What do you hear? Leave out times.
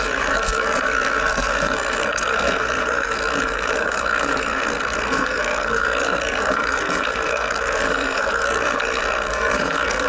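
Steady wind and road noise picked up by an action camera mounted on a moving road bike.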